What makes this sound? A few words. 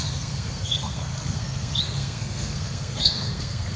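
bird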